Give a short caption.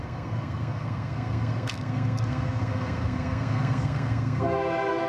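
Union Pacific diesel freight locomotives approaching, their engine rumble growing steadily louder.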